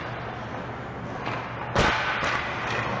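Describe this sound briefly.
Ice hockey play heard from beside the net: skates scraping on the ice.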